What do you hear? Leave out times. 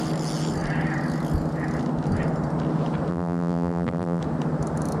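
Steady low motor hum, with a few faint clicks.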